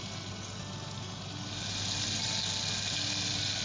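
Hot oil frying with a steady sizzling hiss that grows louder a little under two seconds in.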